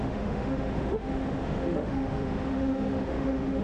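Steady low mechanical hum of an idling coach engine, with a constant droning tone.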